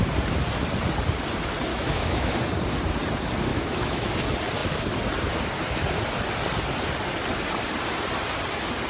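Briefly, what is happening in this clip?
Surf washing onto a Gulf of Mexico beach.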